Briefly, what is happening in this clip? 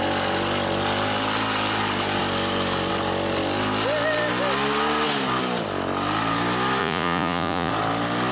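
Single-cylinder four-stroke engine of a 1984 Honda ATC 200S three-wheeler being ridden, revving up and down with the throttle.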